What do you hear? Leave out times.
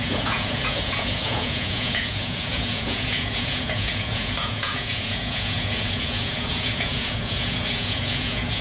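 Stir-frying in a wok over a gas wok burner: food sizzling as it is stirred and tossed, with a metal ladle clanking against the wok now and then. Under it runs a steady low rush from the burner and the kitchen extractor hood.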